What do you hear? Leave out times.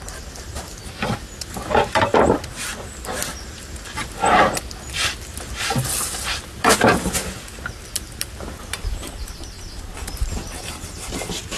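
Scattered knocks and rubbing from handling a wooden cutting board and raw beef liver and heart, a few separate louder bumps spaced well apart.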